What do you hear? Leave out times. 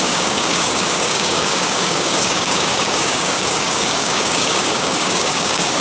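Steady rain falling, an even, unbroken hiss of many drops.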